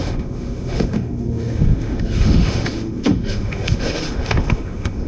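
A hooked fish being hand-lined in at the side of a boat: splashing and handling noise, with several sharp knocks and clicks in the second half, over a low rumble.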